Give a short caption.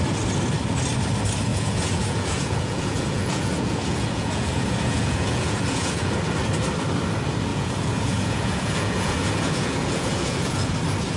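Freight train of empty stake-sided flat wagons rolling past close by: a steady, loud rumble and clatter of steel wheels on the rails, with repeated clicks as the wheels pass over the rail joints.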